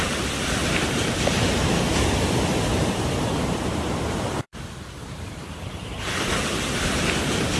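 Surf washing on a sandy beach, a steady rush of noise mixed with wind on the microphone. It cuts out for an instant a little under halfway through, then swells back up.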